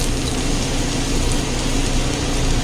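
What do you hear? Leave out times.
Bud Light Platinum beer poured from its bottle into a pot of hot melted butter, foaming with a steady fizzing hiss.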